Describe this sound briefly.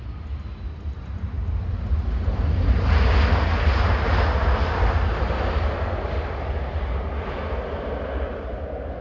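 Airbus A320-214's CFM56 jet engines during the landing roll.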